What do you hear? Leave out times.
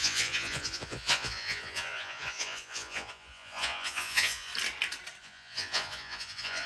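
Steel marbles rolling along the metal-railed tracks and plastic curve pieces of a Gravitrax marble run, with a steady, irregular patter of clicks and rattles as they drop and bounce through the pieces.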